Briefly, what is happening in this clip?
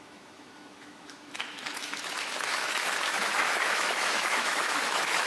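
Audience applauding.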